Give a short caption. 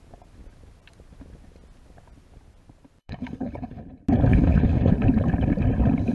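Underwater sound picked up by a submerged camera: faint crackling clicks.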